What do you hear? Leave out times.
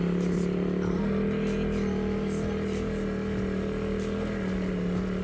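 Motorcycle engine running steadily under way.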